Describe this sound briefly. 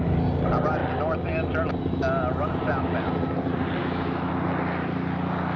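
P-51C Mustang's Packard Merlin V-12 engine on low fly-by passes.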